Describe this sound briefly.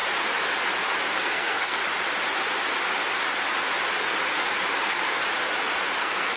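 Heavy rain falling steadily, an even hiss that holds the same level throughout.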